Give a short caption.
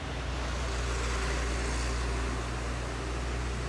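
Heavy diesel trucks passing on a busy road.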